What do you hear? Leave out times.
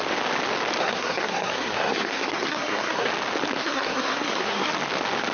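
Steady rain falling: a dense patter of drops with scattered louder individual drop hits.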